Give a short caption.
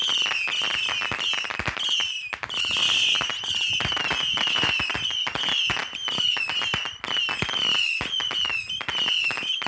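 Consumer fireworks going off on the ground, with a dense run of rapid pops and crackles that keeps up without a break. A steady, wavering high-pitched tone sounds throughout.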